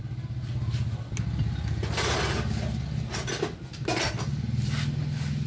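Hand tools clinking and scraping on a car alternator's metal housing while it is taken apart, with several sharp clinks and a rasping scrape a little over two seconds in. A steady low hum runs underneath.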